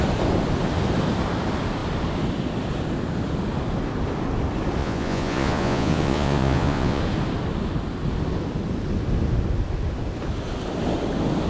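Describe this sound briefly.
Rough sea surf breaking on the shore.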